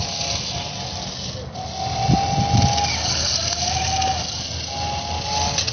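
RC drift car's motor whining at a steady pitch, breaking off briefly several times and gliding up in pitch about two and a half seconds in, over a continuous hiss. A few low thumps come about two seconds in.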